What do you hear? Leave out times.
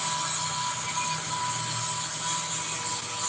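Steady scraping and rubbing noise of tool work in a metal fabrication shop, with a faint steady high whine.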